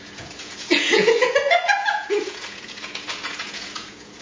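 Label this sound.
food pouch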